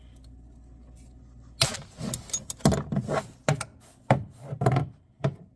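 Ratchet with a T45 Torx bit working the oil drain plug loose on an Audi Q7's oil pan. From about one and a half seconds in there is an irregular run of sharp metallic clicks and knocks from the ratchet and tool, a few a second, over a low steady hum.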